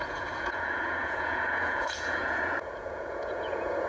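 Two sharp golf club strikes on the ball, about two seconds apart, over a steady outdoor hiss; the second, near the end, is a shot played out of a sand bunker.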